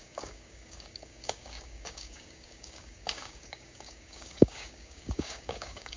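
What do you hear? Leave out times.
Wet squelching and slapping of raw meat being mixed and rubbed by hand in an oily herb marinade in a plastic container, with a sharp knock now and then.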